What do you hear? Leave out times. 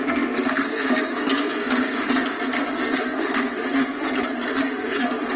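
Many large cowbells clanking without a break, mixed with the din of a dense crowd.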